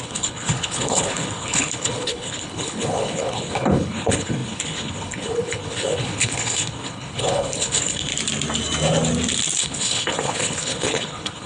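Garlic cloves being peeled by hand on a wooden cutting board: the dry papery skins crackle and rustle in scattered small clicks, with a duller knock about three and a half seconds in and a sharper clatter of clicks near the end.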